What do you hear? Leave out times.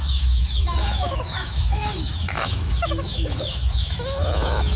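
A group of baby parrots calling together.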